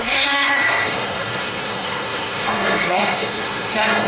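A person imitating a goat's bleat: one held, wavering call about a second long near the start, followed by other young voices shortly before the end.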